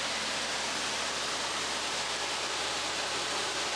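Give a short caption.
Cabin noise of a Cessna 152 in flight: its four-cylinder Lycoming engine and propeller running steadily under a loud hiss of rushing air, with a faint steady low hum.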